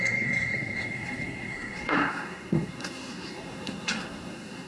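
A smartphone alert chime: one high, steady tone that rings out and slowly fades for about two seconds. A sharp knock cuts it off, then comes a duller knock and, a little later, a lighter click.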